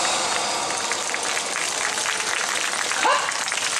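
Audience applauding: steady dense clapping, with one short voice call about three seconds in.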